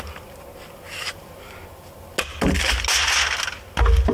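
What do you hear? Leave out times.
Wood being worked by hand: spells of rasping strokes on wood, broken by several dull thumps as logs are knocked and set into place.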